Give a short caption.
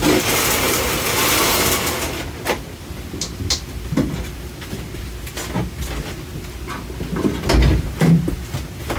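Cargo being handled inside a van.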